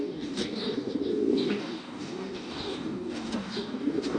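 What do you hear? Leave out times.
Several domestic pigeons cooing continuously, their calls overlapping, with scattered short clicks throughout.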